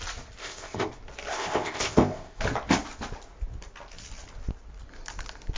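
Clear plastic binder pockets and their packaging being handled: irregular crinkling and rustling of thin plastic with scattered light taps and knocks.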